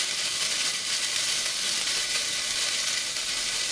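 Hand-held sparkler burning with a steady fizzing hiss and fine crackle as it throws sparks.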